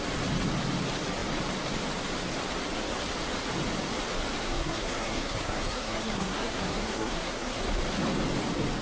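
Steady heavy rain, an even hiss that fades out near the end.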